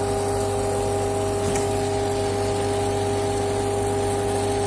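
Videojet continuous inkjet printer's ink system running during jet start-up: a steady hum made of a few constant pitched tones, with one faint click about two seconds in.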